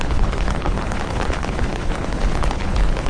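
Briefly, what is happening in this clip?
Steady rain falling, with many sharp ticks of single drops striking close by.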